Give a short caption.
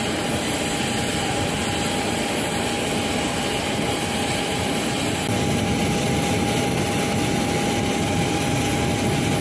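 Steady whine and rumble of aircraft turbine engines on a flight line, with a high tone held throughout.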